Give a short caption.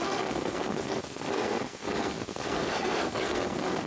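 Angle grinder with an abrasive disc grinding the steel horn of a small anvil: a loud, continuous grinding noise that keeps cutting out for an instant in the recording.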